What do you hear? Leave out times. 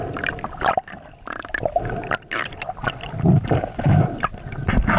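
Water movement heard underwater during a breath-hold dive: gurgling with many scattered sharp clicks and knocks.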